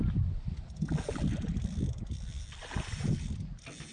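Spinning reel being cranked against a hooked spot-tail bass (red drum) pulling on the bent rod, its gears giving a light mechanical whirring. Low, irregular rumbling knocks of wind and water against the small boat run under it.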